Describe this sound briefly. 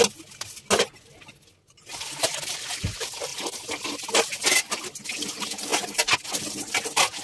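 Stainless steel utensils clanking and scraping against each other and the sink as they are washed by hand, in irregular sharp knocks.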